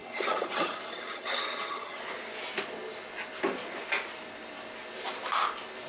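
A man's soft breaths and faint rustling in a quiet room, with a few small handling clicks; a single sharp click about five and a half seconds in is the loudest sound.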